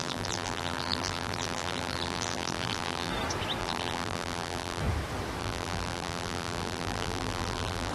Poznan, balcony - night bird conversation
two birds engrossed in conversation late at night. the pattern very intricate, almost without repetitions. lots of hiss due to high amp gain unfortunately choking the space that was present.
25 May 2014, ~03:00